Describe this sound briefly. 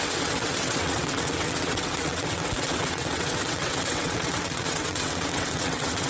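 Vintage Brocks Crackling Carnival firework fountain burning, a steady hiss full of fine, fizzy crackling, over the steady low drone of a washing machine running in the background.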